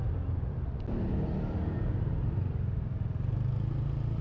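Honda SH150i scooter's single-cylinder four-stroke engine running at a steady cruise, heard from the rider's seat as a low, steady rumble mixed with road noise. A brief sharp click comes about a second in.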